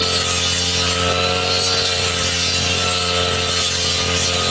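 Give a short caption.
Backpack brush cutter running steadily, with only slight wavers in pitch, as its cutting head swings through tall grass.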